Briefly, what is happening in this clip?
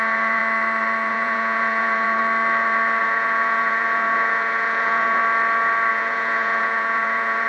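A small motor running at a constant speed: an even, unchanging hum with a stack of overtones that holds its pitch throughout.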